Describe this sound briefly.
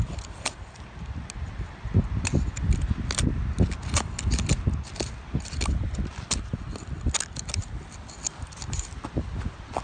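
A metal screwdriver tip scraping and digging into dry, gritty soil, with irregular scratches and sharp clicks as grit and small stones strike the blade.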